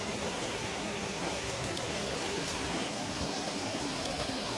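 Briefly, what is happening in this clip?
Floodwater of a river in spate rushing past: a steady, even noise of fast-moving water.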